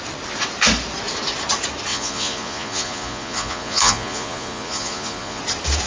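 Scattered light clicks and taps of hand tools on metal as water-pump pliers and a steel plate are handled at a bench vise. The sharpest click comes about three and a half seconds in, with another a little after one second.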